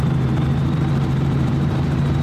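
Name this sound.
helicopter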